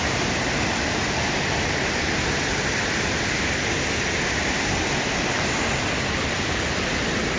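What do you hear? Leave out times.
Fast, strong creek water rushing over rocky rapids and a small waterfall cascade: a steady, even rush of water.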